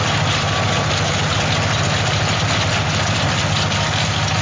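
Tractor engine running steadily under load as it tows a reaper-binder through standing grain, its low pulse even throughout, with a steady wash of machinery noise over it.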